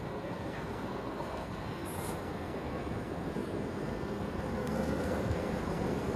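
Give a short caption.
Traffic at a busy tram-and-bus junction: city buses and trams running over the rails.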